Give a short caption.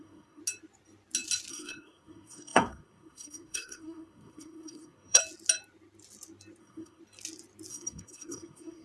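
Glass mixing bowl clinking and tapping as hands scoop a crumbly coconut and milk-powder modak mixture from it.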